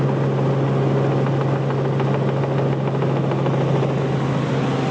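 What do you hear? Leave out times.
Steady, loud drone of a helicopter's engine and rotor heard from inside the cabin in level flight, a deep hum with a noisy rush over it.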